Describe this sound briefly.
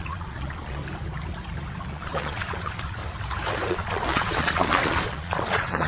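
Shallow creek water running through and around two small gold sluice boxes, with a steady low rumble beneath.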